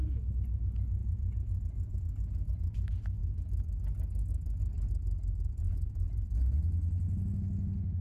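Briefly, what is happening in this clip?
A 1976 Chevrolet Camaro's engine, heard from inside the cabin while driving.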